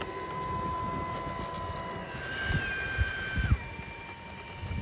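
90 mm electric ducted fans of two E-flite Viper 90 RC jets whining steadily on the ground. About halfway a second, higher whine comes in with a rush of air, and its pitch then drops in steps. A few low thumps come near the middle.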